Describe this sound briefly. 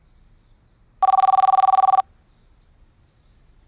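Landline desk telephone ringing.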